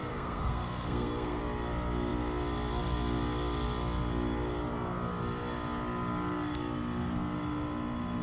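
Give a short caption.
Two American Standard Silver Series heat pump outdoor units running side by side: a steady compressor and fan hum with a low drone that pulses slowly and evenly.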